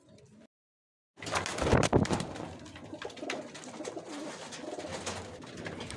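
Domestic pigeons cooing in a loft, with a loud rustling burst about one and a half seconds in. The sound drops out completely for under a second near the start.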